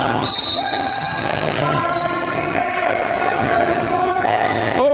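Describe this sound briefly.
Live sound of an indoor basketball game echoing in a large gym: a ball bouncing on the hardwood court and players' indistinct voices calling out.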